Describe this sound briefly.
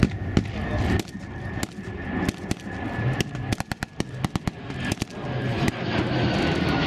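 Small-arms and machine-gun fire in scattered single shots and rapid bursts.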